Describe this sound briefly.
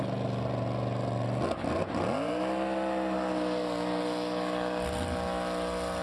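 Drag boat's supercharged V8 engine on a pass: it runs steadily.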